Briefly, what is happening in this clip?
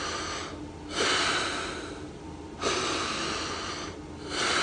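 Bhastrika pranayama.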